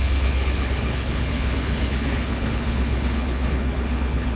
Sunny ambiance into the park, and a fast pace of trains passing in the station of Østerport.
København, Denmark, April 2019